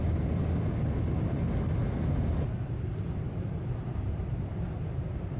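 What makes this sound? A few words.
gas leak fire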